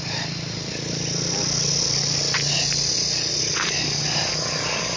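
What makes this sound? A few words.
insects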